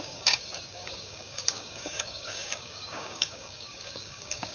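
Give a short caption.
Close-miked eating of rumali roti dipped in curry.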